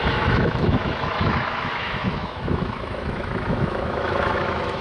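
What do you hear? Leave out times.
Eurocopter EC135 P2 helicopter hovering and manoeuvring low.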